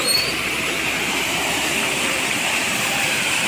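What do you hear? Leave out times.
Brown floodwater rushing across a submerged road and pouring over its edge, a steady rushing noise.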